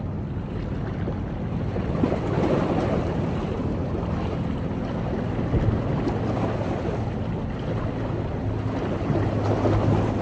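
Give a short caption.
Sea waves washing against the rocks of a breakwater, with wind on the microphone and a faint steady low hum underneath.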